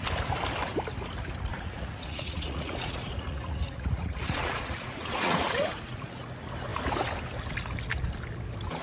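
A small puppy wading and splashing through shallow sea water at the shoreline, in repeated splashes, the biggest about two thirds of the way through, over a steady rumble of wind on the microphone that cuts off near the end.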